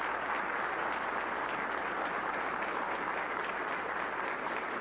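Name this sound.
applause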